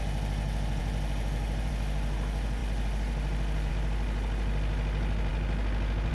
Svalbard, Svalbard and Jan Mayen - the carbon storage
The University of Longyearbyen have a co2 storage project which was under testing one day that I passed by.
Longyearbyen, Svalbard and Jan Mayen, 29 September